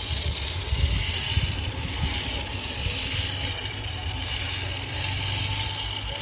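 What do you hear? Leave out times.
Homemade 4x4 RC crawler driving over rough off-road ground: its small electric drivetrain running steadily, with a few sharp knocks from the wheels and chassis on the terrain.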